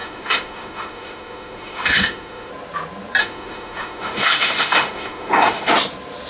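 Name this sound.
metal shelf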